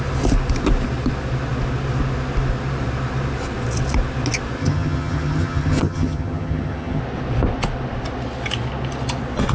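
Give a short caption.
Trading cards and hard plastic card holders being handled: irregular sharp clicks, taps and rustles, over a steady low hum.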